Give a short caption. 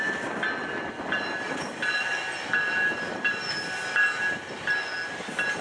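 GO Transit bilevel passenger coaches rolling past, their steel wheels squealing on the rails with a steady high squeal and clattering over rail joints.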